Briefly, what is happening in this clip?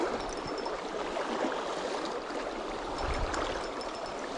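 Shallow river running over a stony bed: a steady rush of flowing water.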